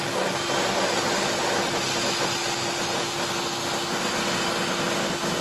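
Table saw with a flat-grind blade running and cutting into a dowel blank that a cordless drill spins against it in a table-saw lathe jig: a steady motor hum under a continuous rush of cutting noise.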